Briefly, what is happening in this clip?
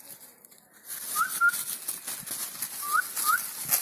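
Puppies giving a few short, rising, squeaky whimpers, about four in all.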